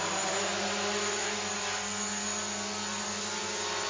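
DJI quadcopter's motors and propellers lifting off the floor and hovering, a loud steady buzzing whine that comes in suddenly at takeoff throttle and holds even.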